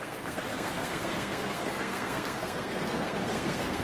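Steady rumble and hiss of a busy airport terminal hall, with no single sound standing out.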